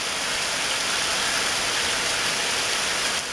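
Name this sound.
rain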